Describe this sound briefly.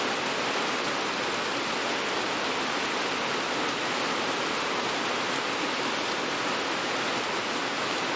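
Steady heavy rain: an even, dense hiss with no separate drops standing out.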